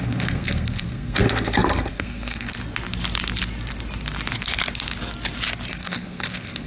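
Plastic decorating bag of icing crinkling as it is squeezed and handled, heard as faint, irregular crackles.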